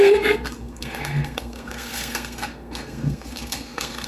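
Thin plastic cake wrapping being peeled and handled: faint crinkling with scattered light clicks and rustles.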